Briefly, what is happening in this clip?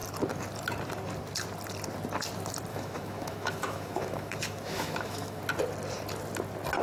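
Close-miked eating: chewing and biting chicken curry and rice.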